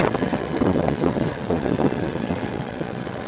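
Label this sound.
scooter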